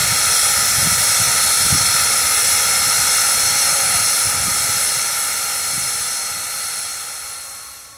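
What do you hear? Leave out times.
Steam locomotive, ex-Norfolk and Western 475, venting steam in a steady hiss.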